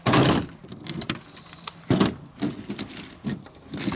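Broken pieces of a 3D-printed plastic skull being handled and shifted on a table: a few short scraping, clattering bursts, the loudest at the very start and another about two seconds in, with small clicks between.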